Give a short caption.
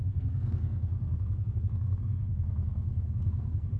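Polaris RZR side-by-side's engine running steadily at low speed, a deep even drone with no revving, with a few faint clicks or knocks over it.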